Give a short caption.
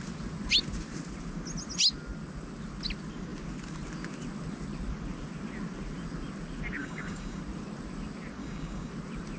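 Wild birds calling in short chirps and quick trills.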